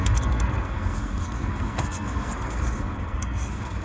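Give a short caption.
Small metal clicks, taps and scrapes of a T25 Torx screwdriver being worked onto the captive screw of a crankshaft position sensor, over a low steady rumble.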